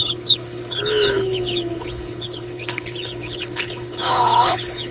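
Baby chicks and ducklings peeping in many quick, short, high chirps. A longer chicken call comes about a second in and a louder drawn-out one near the end, over a steady low hum.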